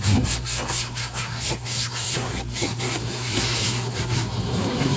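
Applicator pad rubbed by a gloved hand over a dried-out plastic motorcycle body panel, working revitalizing paste in with quick back-and-forth scrubbing strokes, over a steady low hum.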